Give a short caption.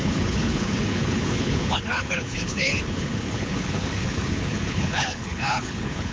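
Car interior noise at about 140 km/h under full throttle in fourth gear: a steady roar of engine, tyres and wind.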